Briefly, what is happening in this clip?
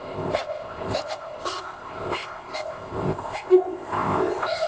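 British passenger trains, among them Class 172 diesel multiple units, sounding their horns one after another, two notes of differing pitch in turn. Long blasts come first.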